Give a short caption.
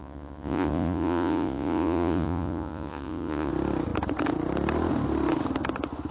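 Dirt bike engine being ridden on a trail, its pitch rising and falling with the throttle.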